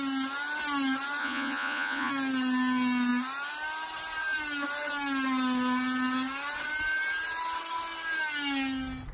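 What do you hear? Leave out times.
Oscillating multi-tool running as it scrapes rotten lauan plywood off an aluminum frame beam: a steady buzzing whine whose pitch sags and recovers as the blade is pushed into the wood.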